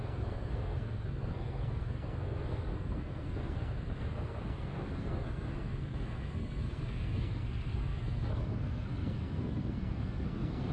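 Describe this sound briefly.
Wind rushing over the microphone of a Royal Enfield Meteor 350 motorcycle on the move, with the single-cylinder engine and road noise running steadily underneath as a heavy low rumble.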